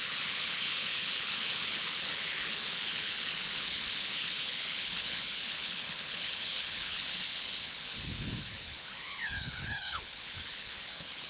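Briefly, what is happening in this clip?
Steam locomotive 4930 'Hagley Hall', a GWR Hall class 4-6-0, standing and blowing off steam in a loud, steady hiss, typical of its safety valves lifting at full boiler pressure.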